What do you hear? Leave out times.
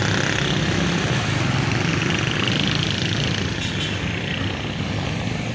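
Steady motorcycle and scooter traffic, engines passing one after another in a stream, with a few short high-pitched toots.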